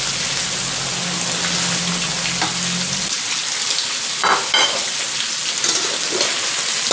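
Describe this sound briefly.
Raw shrimp sizzling in hot oil in a wok, with a metal wok spatula scraping and clacking against the pan as they are stir-fried. The sizzle starts loud as the shrimp go in and slowly dies down as they cook.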